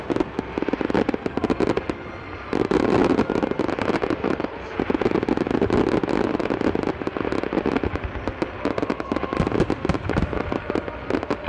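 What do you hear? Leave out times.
Starmine fireworks barrage.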